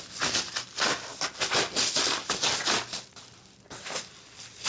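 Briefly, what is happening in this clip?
White packaging wrap rustling and crinkling in irregular bursts as a glass water pitcher is pulled out of it by hand.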